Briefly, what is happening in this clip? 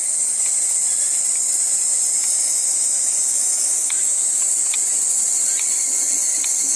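Steady high-pitched chorus of insects.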